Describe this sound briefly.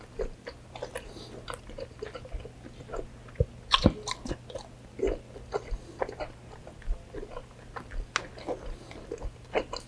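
A man chewing mouthfuls of pork belly adobo and rice, with scattered wet clicks.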